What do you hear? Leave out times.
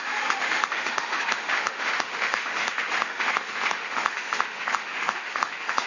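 Live audience applauding steadily to welcome a guest singer onto the stage.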